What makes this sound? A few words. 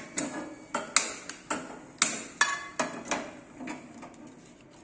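gas stove igniter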